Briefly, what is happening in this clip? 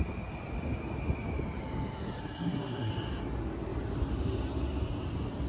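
Long Island Rail Road commuter train running along the track, a steady rumble of wheels on rail with a few faint high squealing tones.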